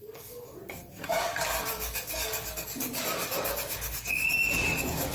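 Graphite pencil shading on paper on a clipboard: repeated rubbing strokes of the lead across the sheet. A short, steady high tone sounds about three-quarters of the way through.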